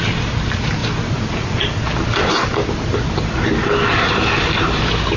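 A person chewing a mouthful of fried chicken sandwich close to the microphone: soft wet squishes with a few sharp mouth clicks, the clicks clustered around one and a half to two and a half seconds in.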